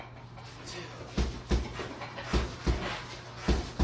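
Boxing gloves punching a hanging heavy bag: sharp thuds in quick pairs, three one-two combinations about a second apart starting one and a half seconds in.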